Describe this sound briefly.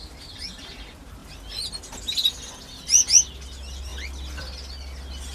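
Canaries chirping.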